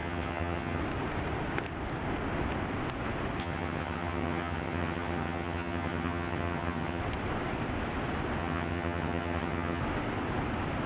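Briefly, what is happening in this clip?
Fast whitewater river rushing over rocks, a steady noise without a break.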